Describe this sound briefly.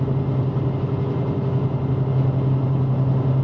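A lake passenger boat's diesel engine running steadily while under way. It is a constant low hum with a few steady tones above it, over the rush of water along the hull and wake.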